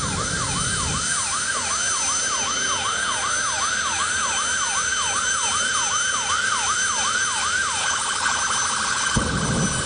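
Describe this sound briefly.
Jet truck's siren yelping rapidly up and down over the steady high whine of its jet engine. Several times the jet opens up into a low rumbling blast as it shoots flame.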